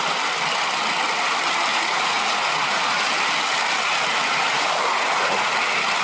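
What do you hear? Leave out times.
3½-inch gauge live-steam model of a BR Standard Class 9F 2-10-0 running on its track: a steady hissing running noise of steam and wheels on the rails.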